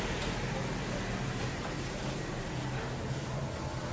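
Steady rushing noise with a low hum from the ventilation of a döner kitchen, under faint background chatter.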